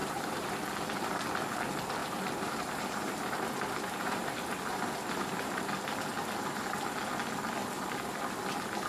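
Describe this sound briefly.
A pan of mixed vegetables cooking on a gas hob, the liquid and olive oil underneath bubbling steadily with fine crackles and pops.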